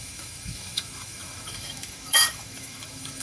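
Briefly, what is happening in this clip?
Sator (stink bean) pod being twisted and split open by hand over a plastic tray.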